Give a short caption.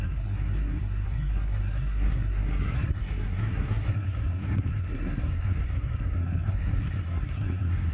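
Racing kart's Briggs & Stratton Animal single-cylinder four-stroke engine running hard at race speed, heard onboard together with rushing wind.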